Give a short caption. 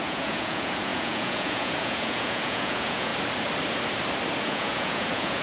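A 70-foot waterfall rushing: a loud, steady wash of falling water.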